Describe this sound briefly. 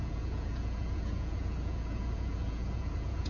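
A steady low rumble.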